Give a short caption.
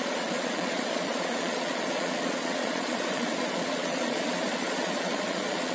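Shallow rocky stream rushing and splashing over boulders in small cascades: a steady, even rush of water.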